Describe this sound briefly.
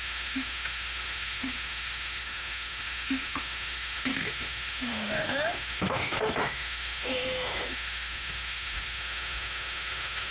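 Vegetables frying in oil in a skillet, with a steady sizzle, beside a pot of water boiling for grits.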